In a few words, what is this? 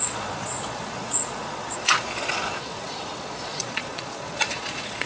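match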